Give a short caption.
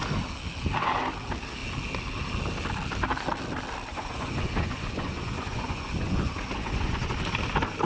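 Yeti SB150 enduro mountain bike descending a dirt trail at speed, with wind rushing over a chest-mounted camera's microphone. The tyres roll over dirt and leaves while the bike knocks and rattles over bumps.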